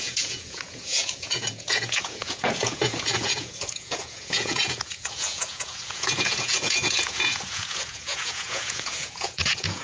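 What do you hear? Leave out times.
Young striped skunks nosing and pawing right at the microphone.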